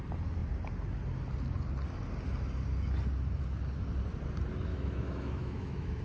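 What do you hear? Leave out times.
An SUV driving slowly past at close range.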